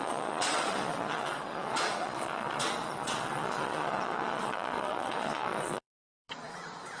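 Aerial tram station machinery: a loud, steady rumble with irregular clacks and knocks as the gondola cabins roll through the station on the cable. It cuts off abruptly about five and a half seconds in, and a much quieter open-air background follows.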